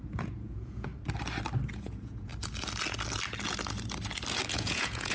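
A trading-card pack wrapper being crinkled and torn open, a dense crackling that starts about halfway through after a few light taps and handling sounds.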